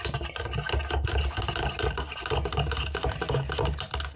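A toothbrush stirring water and toothpaste in a plastic bowl: a quick, continuous run of clicks and scrapes as it knocks and rubs against the bowl.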